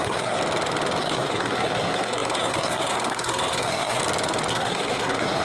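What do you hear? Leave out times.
Fishing boat engine running steadily, a continuous mechanical drone with no break.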